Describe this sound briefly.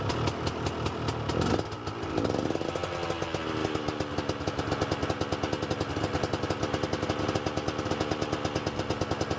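KTM 125 SX's single-cylinder two-stroke engine idling on a stand while it warms up after a cold start, in rapid, even firing pulses.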